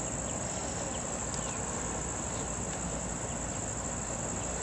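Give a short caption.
Steady, high-pitched insect chorus over a low background rumble.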